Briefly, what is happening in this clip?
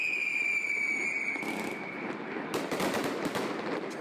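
Chinese New Year fireworks and firecrackers going off without a break: dense bangs and crackle.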